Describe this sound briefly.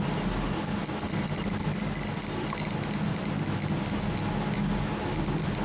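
Smartphone Geiger counter ticking through its speaker: short high clicks at an irregular, fairly quick rate, each tick a detected gamma ray from the radioactive luminous dial of an old alarm clock.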